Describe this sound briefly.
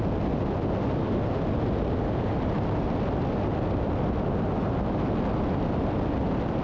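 Light propeller aircraft in flight: engine and propeller running steadily, mixed with a heavy rush of air over the airframe, at an even level throughout.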